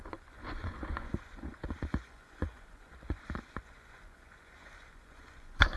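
Water lapping and sloshing against a camera held right at the river's surface, with irregular knocks and bumps of handling. It dies down for a second or two past the middle, then grows louder again near the end.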